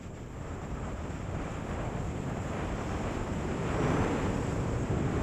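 Wind buffeting the pole-mounted camera's microphone, mixed with skis hissing and scraping over snow during a fast descent. The rushing grows louder as speed builds and is loudest about four seconds in.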